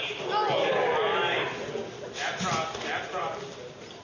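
Coaches and spectators shouting in a large hall during a kickboxing sparring round, loudest about a second in. Midway come a couple of sharp smacks, typical of gloves or kicks landing.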